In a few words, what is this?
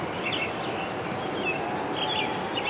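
outdoor ambience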